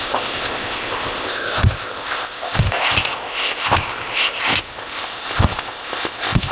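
Regular dull thuds, about one a second, over a steady rustling hiss.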